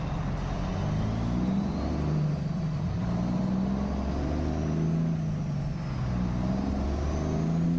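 Diesel dump truck engine pulling up through the gears of a 10-speed manual gearbox. The revs climb, drop at a shift and climb again, three times over, with a high whine rising and falling along with them. The throttle is eased on gently after each shift.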